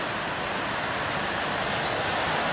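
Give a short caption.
City traffic on rain-wet roads: a steady hiss of tyres on wet asphalt mixed with vehicle engines.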